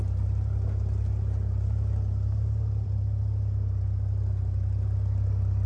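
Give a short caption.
1944 Willys MB jeep's four-cylinder Go Devil flathead engine running steadily with a low drone as the jeep drives along a rocky dirt trail.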